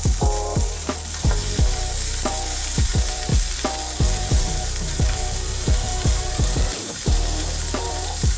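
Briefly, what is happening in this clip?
Beef sausages sizzling and frying in hot oil in a grill pan, with many short clicks and knocks as they are moved and turned with a spatula.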